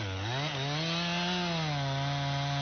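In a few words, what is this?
chainsaw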